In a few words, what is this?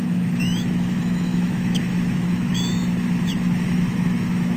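hum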